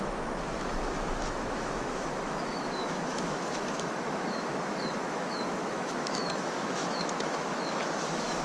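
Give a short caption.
Steady rush of flowing river water.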